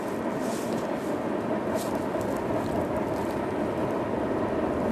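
Freight train's covered hopper cars rolling across a trestle bridge at a distance: a steady rumble of wheels on rail with a few short, sharp high-pitched noises, growing slightly louder.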